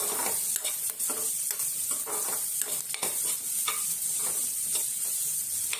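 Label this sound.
frying onions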